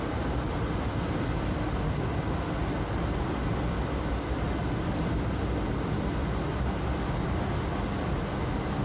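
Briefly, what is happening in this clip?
Steady rushing noise of the Iguazu Falls' cascades, heard at close range amid the spray.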